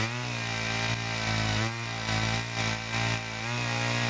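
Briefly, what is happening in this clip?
Husqvarna 61 cc two-stroke chainsaw with 3/8-inch chain revving up and cutting through a large log at full throttle. The engine note sags and wavers as the chain bites through the wood.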